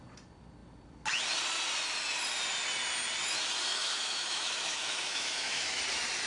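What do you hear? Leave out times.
A few light clicks.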